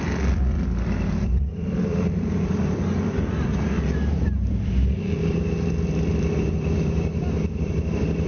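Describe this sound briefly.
Car engine heard from inside the cab while driving, running and revving with many knocks and jolts.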